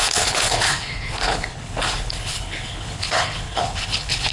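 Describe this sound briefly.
Domestic cat eating dry kibble from a plastic tray, crunching and chewing in quick, irregular crackles.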